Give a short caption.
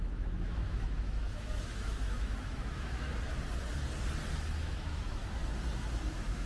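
Street traffic noise.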